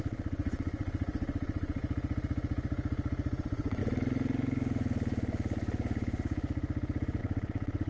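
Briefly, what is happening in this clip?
ATV engine running at low speed on a slow trail crawl, the revs rising and easing in spells as the throttle is worked.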